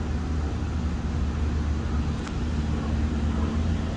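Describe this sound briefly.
Quad bike (ATV) engine running as it rides off down the street, fading to a faint distant hum.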